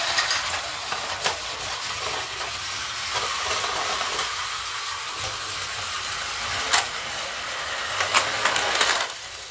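Plarail toy trains running on the plastic track of an Action Station playset: a steady whir with a few sharp clicks, the sharpest clusters around six and a half to eight and a half seconds in, then quieter from about eight and a half seconds in.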